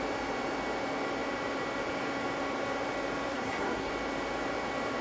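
Steady hum and hiss of running machinery and fans, with a few faint steady tones and no change throughout.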